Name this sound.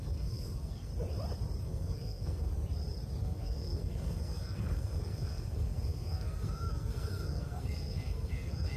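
insect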